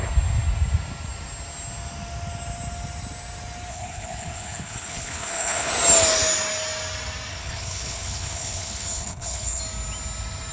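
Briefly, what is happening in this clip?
The 50 mm electric ducted fan of a radio-controlled foam flying wing in flight, a steady whine whose pitch wavers as the throttle and distance change.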